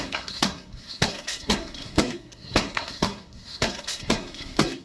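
A run of sharp pops or bangs at an even pace of about two a second, with a faint ringing tone between them.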